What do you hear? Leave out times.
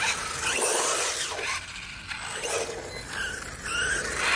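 Two 1/16-scale electric RC cars, one brushless and one brushed, driving on wet asphalt: the motors whine up and down in pitch with the throttle, over tyre noise on the wet surface.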